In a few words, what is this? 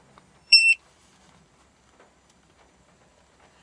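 scan tool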